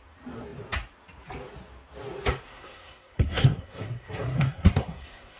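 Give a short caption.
Kitchen cabinet drawers sliding open and shut several times, with short runner noises and knocks as they close.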